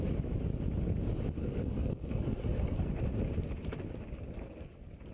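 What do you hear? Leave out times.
Loud steady wind rumble buffeting a helmet-mounted GoPro HD Hero's microphone as a mountain bike runs fast down a dirt trail, mixed with tyre and bike rattle.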